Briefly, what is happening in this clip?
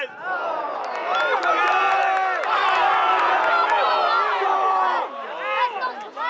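Sideline crowd at a lacrosse game.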